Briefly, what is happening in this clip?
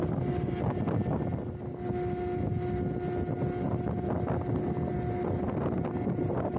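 Ship's deck machinery running: a steady, loud mechanical drone with a humming whine on top that cuts out briefly a few times.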